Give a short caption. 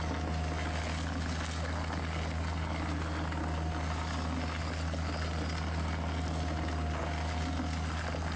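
Tracked hydraulic excavator's diesel engine running as a steady low drone while it drives a hydraulic stump-removing attachment.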